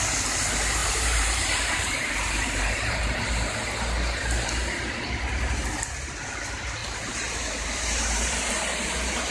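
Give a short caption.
Heavy rain on a city street, with traffic hissing past through the wet road: a steady rush of rain and tyre spray.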